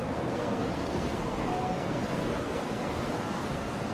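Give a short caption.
Steady rush of water with wind on the microphone and a low hum underneath.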